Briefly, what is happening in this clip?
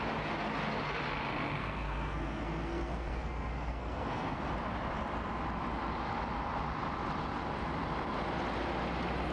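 Road traffic passing steadily through a roundabout.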